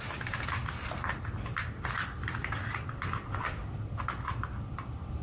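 Metal pie server scraping and clicking against a foil pie tin while prying out a slice of chess pie, with the crisp top crust crackling: a run of small, irregular clicks that thins out near the end.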